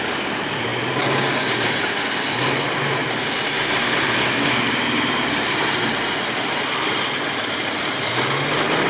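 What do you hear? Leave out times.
Runva 11XP 12-volt electric winch running under load as it drags a ute up a muddy bank, over the sound of the vehicle's engine.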